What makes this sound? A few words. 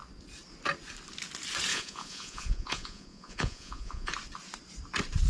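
hoe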